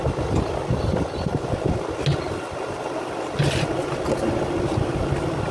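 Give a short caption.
Scattered clicks and knocks as the plastic-bodied Makita UC4551A electric chainsaw and hand tools are handled and turned over on a workbench, over a steady background noise.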